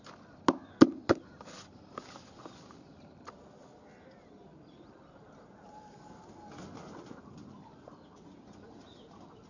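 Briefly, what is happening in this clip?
Poultry yard ambience: chickens and other birds calling faintly.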